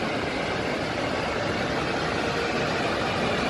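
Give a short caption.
Siemens Vectron electric locomotive moving slowly at the head of a passenger train, its running noise of cooling blowers and traction equipment growing steadily louder as it draws near and comes alongside.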